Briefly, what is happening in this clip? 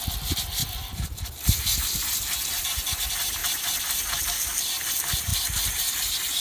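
Hand-pump pressure sprayer spraying water onto a stainless steel bellows weld, rinsing off the pickling acid. A few low knocks come first.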